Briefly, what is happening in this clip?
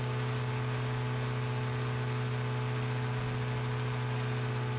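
Powered paraglider trike's engine and propeller running steadily at cruise power in flight, a constant loud drone with a strong low hum, heard close up with airflow noise.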